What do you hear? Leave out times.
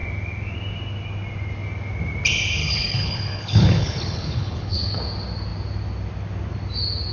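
Rubber-soled court shoes squeaking on a wooden badminton court floor during a rally.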